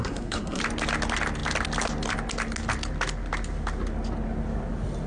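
Audience applauding, a run of claps that dies away a little over halfway through, over a steady low hum.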